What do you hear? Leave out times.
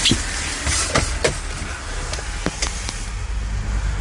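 Low rumble of a phone being handled.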